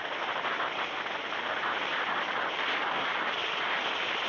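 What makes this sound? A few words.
wind noise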